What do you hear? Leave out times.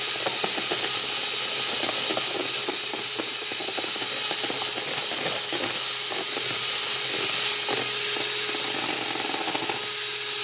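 Electric hand mixer running steadily, its twin beaters whipping heavy cream in a bowl as it thickens towards soft peaks.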